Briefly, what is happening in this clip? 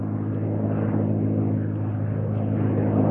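Single-engine piston propeller airplane, a Cirrus SR-series, on final approach to land.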